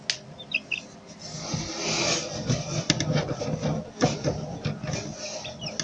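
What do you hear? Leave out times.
Handling noise inside an egg incubator: hands and the phone rubbing and lightly knocking against the eggs and trays in irregular bouts, over the incubator's low steady hum.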